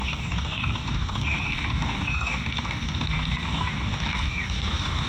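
Frogs calling faintly: a fast run of clicking calls that thins out about halfway through, with short high chirps over them.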